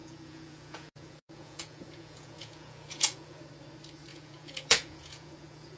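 A few sharp clicks over a steady low hum, the loudest click about four and a half seconds in.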